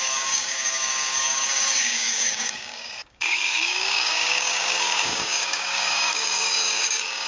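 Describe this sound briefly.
Electric angle grinder cutting through the steel wire of a cattle panel, a steady motor whine over a harsh grinding hiss.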